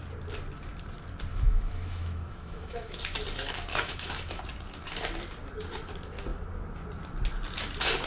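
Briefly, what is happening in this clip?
Foil wrappers of 2020 Panini Contenders football card packs crinkling and tearing open by hand in short, irregular bursts.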